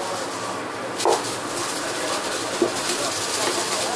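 Knocks on a cardboard box as a cat pounces at a tinsel wand toy inside it: one sharp knock about a second in, the loudest, then two lighter taps.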